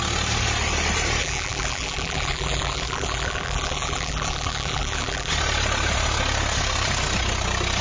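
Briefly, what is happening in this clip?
A steady, low engine-like drone, as of an engine idling, holding an even level throughout.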